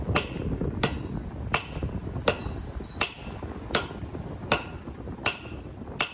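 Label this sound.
hammer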